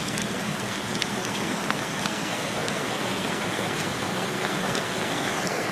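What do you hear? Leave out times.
Steady hiss of rain falling on wet forest foliage and a muddy creek pool, with no distinct engine sound above it.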